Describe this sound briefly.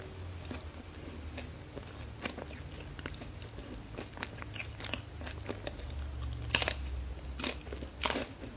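Close mouth sounds of a person eating fried noodles.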